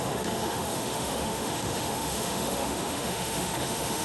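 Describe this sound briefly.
Crab pieces, scallions and chili sizzling in a hot wok while a ladle stirs and tosses them, with scattered clicks and knocks.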